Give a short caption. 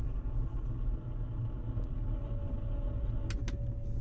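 Steady low road and drivetrain rumble of a moving Jeep Wrangler, heard through a Steelman wireless chassis ear receiver's speaker as it relays the clamp on the front bumper, picking up little of the whine being hunted.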